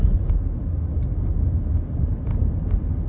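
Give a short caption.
A car driving: a steady low rumble of engine and tyres on the road, with scattered sharp knocks and taps.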